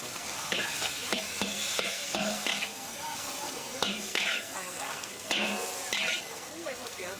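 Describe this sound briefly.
Food sizzling as it is stir-fried in a wok, with a metal spatula repeatedly clanking and scraping against the pan.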